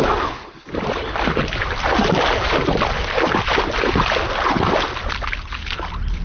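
Shallow water splashing and sloshing in a quick, irregular run of splashes, after a brief drop-out about half a second in.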